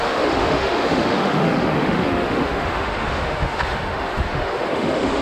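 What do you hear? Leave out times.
Rushing whitewater of a river rapid, a steady dense roar, with wind buffeting the microphone.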